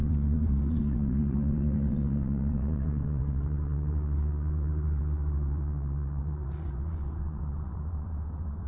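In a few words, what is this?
rumble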